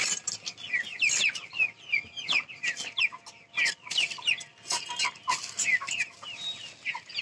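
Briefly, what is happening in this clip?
A large flock of Vanaraja chickens clucking continuously, many short overlapping calls at once, with frequent sharp clicks mixed in.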